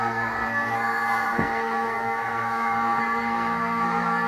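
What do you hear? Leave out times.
Steady electrical hum: a buzz of many fixed pitches that holds without change.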